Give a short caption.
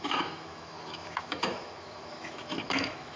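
A scattering of about seven light metallic clicks and taps as steel hand tools and clutch parts are picked up and handled.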